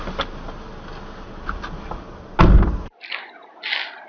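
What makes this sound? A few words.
car door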